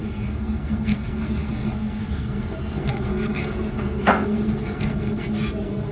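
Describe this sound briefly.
A knife and fish scraping and knocking on a wooden chopping board as a fish is prepared, with scattered sharp knocks, over a steady low rumble in the background.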